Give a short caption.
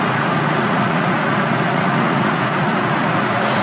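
Steady background hum of commercial kitchen machinery.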